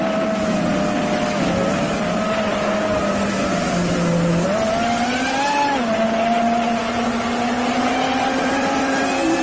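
FPV racing drone's brushless motors and propellers whining, heard from the camera mounted on the drone. The pitch wavers with throttle and climbs briefly about four and a half to five and a half seconds in before dropping back.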